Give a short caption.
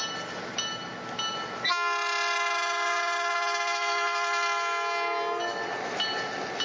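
Diesel locomotive MKT 142 running as it slowly hauls a passenger train past.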